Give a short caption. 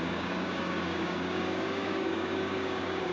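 Tigercat 870C feller buncher's diesel engine running under load, its pitch shifting as the machine works.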